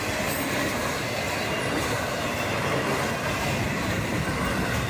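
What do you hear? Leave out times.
Freight cars of a Florida East Coast intermodal train rolling past at close range: a steady rumble and rattle, with wheels clicking over the rails.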